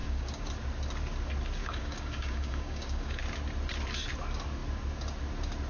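Computer keyboard keys tapped in scattered, irregular presses, with a quick cluster of taps about four seconds in, over a steady low hum. The key presses are the artist's shortcuts while merging and undoing layers in Photoshop.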